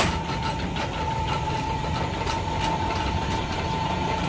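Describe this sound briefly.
Pillar drill press running with a steady whine while its bit cuts into the metal of a tractor gearbox housing.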